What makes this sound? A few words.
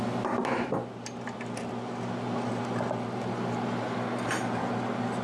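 hand tools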